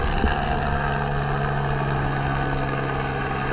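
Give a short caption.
An engine running steadily under wind and rushing noise, with a few sharp knocks and bumps.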